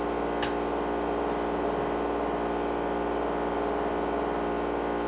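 A steady machine hum made of many even tones, with a single faint click about half a second in.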